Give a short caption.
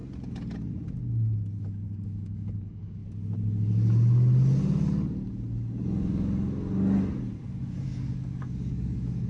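Dodge Charger R/T's 5.7-litre Hemi V8 running at low speed.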